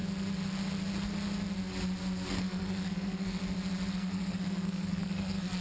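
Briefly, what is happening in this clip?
Xaircraft X650 quadcopter's motors and propellers humming steadily in flight, heard close up from the camera mounted on the craft.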